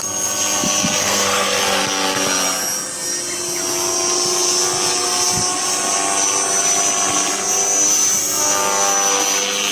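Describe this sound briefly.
Radio-controlled model helicopter in flight: its rotor and motor drone, pitch swinging up and down several times as it passes and turns, with a steady high whine above it.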